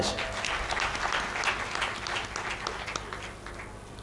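Audience applause: scattered hand claps over a light haze, irregular and thinning out until they fade away near the end.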